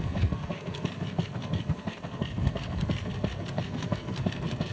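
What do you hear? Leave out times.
Maytag Heritage top-load washing machine agitating a load of blankets in water: a steady low motor hum with the churn and slosh of the agitator and wash water.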